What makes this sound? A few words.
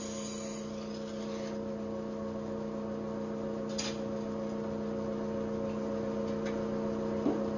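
sharpening wheel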